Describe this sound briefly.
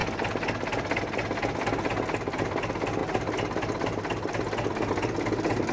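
UTB 650 M tractor's four-cylinder diesel engine idling with a fast, even knocking clatter.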